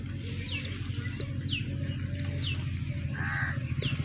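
A young chick peeping over and over: short, high calls that fall in pitch, about one or two a second, over a steady low hum.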